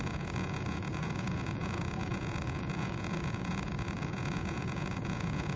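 Steady, deep cabin noise of a Boeing 777-300 in flight, heard inside the cabin: the even rush of air past the fuselage mixed with the drone of the jet engines, unchanging throughout.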